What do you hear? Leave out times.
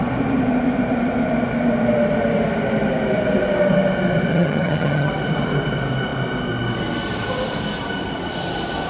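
Yokohama Minatomirai Railway Y500-series electric train pulling into a subway platform: its motor whine falls steadily in pitch as it slows.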